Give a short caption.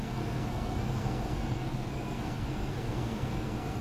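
Steady road and engine noise of a moving car heard from inside its cabin.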